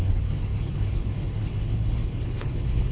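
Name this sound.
vehicle engine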